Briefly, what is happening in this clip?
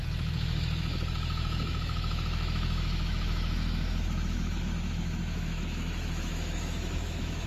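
John Deere four-wheel-drive tractor's diesel engine running steadily while it pulls a rotavator through wet, puddled soil.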